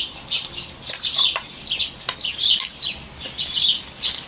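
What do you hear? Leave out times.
Small songbirds chirping steadily.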